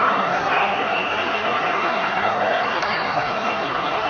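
Football stadium crowd noise: a steady mass of many voices from the stands.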